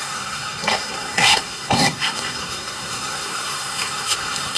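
Diced onion sizzling in melted butter in a frying pan, with three short sharp knocks about one to two seconds in.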